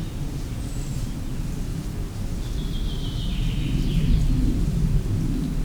Birds, mouses walking.
MixPre2 with Lom Uši Pro, AB 50cm.